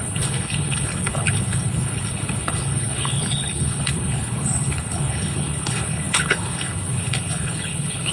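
Soft wet squelching of a hand mixing hilsa fish pieces into mustard spice paste in a steel tiffin box, with scattered light clicks, the sharpest about six seconds in, over a steady low hum.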